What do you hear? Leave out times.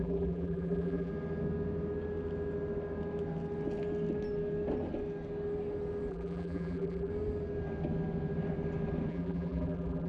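Compact diesel earthmoving machine running steadily at work: a low engine drone with a steady high whine over it, and a few short knocks.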